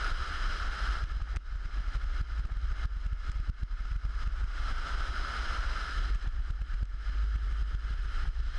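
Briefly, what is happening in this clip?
Luge sled running fast down a bare concrete sliding track, heard from a camera riding on the sled.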